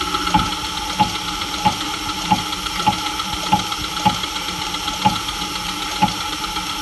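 CNC machine axis jogged in one-thousandth-of-an-inch steps: a short, faint click with each step, about one and a half a second, over a faint steady hum.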